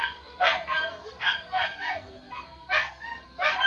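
An animal calling in a quick run of short, high-pitched yelps, about four a second, with brief gaps.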